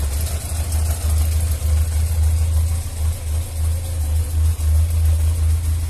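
Yamaha XJ600S Diversion's air-cooled inline-four engine idling steadily.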